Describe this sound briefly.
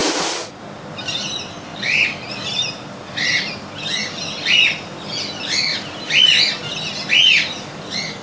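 Small birds chirping.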